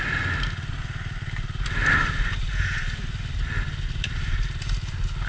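Dirt bike engine idling with an even low pulse, over faint scraping and rustling as the stuck bike is shifted about in dry leaves.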